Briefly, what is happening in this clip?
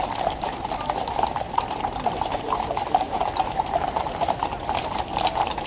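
Hooves of a mounted troop of Household Cavalry horses clip-clopping on the road, many hoofbeats overlapping in a steady, continuous patter.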